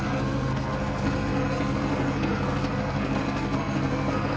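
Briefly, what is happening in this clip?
International Harvester 845XL tractor's diesel engine running as it pulls a meadow harrow.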